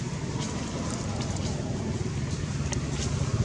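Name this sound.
vehicle engine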